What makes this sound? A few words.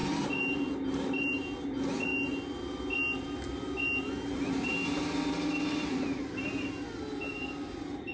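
RC truck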